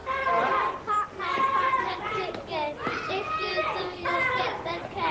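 Children's voices calling and chattering together as they play.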